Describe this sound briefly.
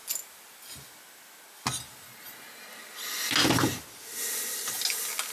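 Scattered clicks, clinks and light scrapes of a die-cast 1:18 model car body being handled and pried at with a small screwdriver.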